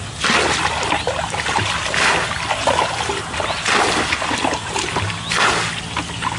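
Water being bailed out of a shallow muddy pool with a plastic bucket: a splash each time a bucketful is thrown out, four times, about every second and a half.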